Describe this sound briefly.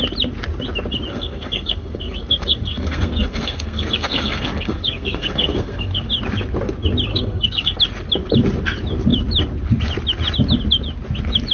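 Wyandotte chicks peeping constantly, many short high peeps that fall quickly in pitch and overlap.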